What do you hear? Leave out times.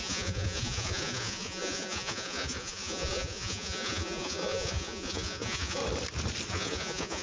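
Mountain bike riding down a wet, muddy trail: tyres rolling and slipping through mud, with irregular knocks and rattles from the bike over rough ground.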